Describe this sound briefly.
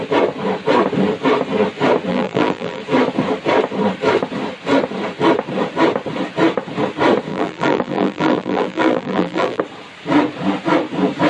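Hand saw cutting through a thin plywood sheet, rhythmic push-and-pull strokes of the teeth rasping through the wood.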